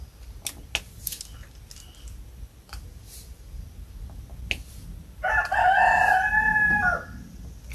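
A rooster crows once in the background, a single call under two seconds long about two-thirds of the way in. Before it come a few faint clicks of a drill pen placing diamond-painting drills on the canvas.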